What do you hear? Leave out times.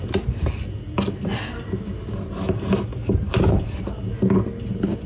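Kitchen knife slicing carrots into strips on a cutting board.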